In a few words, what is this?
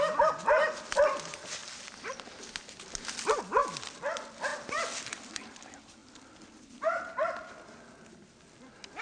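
dog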